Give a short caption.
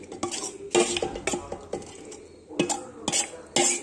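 A metal spoon scraping and knocking against a steel plate as marinated chicken is pushed off it into a clay handi.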